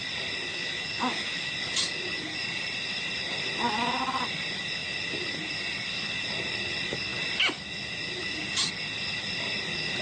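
Leopard giving two short, low calls, one at the start and a longer one about three and a half seconds in, over a steady high-pitched chirring, with a few sharp clicks, the loudest about seven and a half seconds in.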